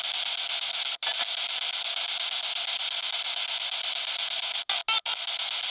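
Spirit box radio sweep heard over a phone line: a loud, steady static hiss with no low end. Brief silent gaps cut it about a second in, near five seconds and near the end, with a short snatch of radio sound near five seconds.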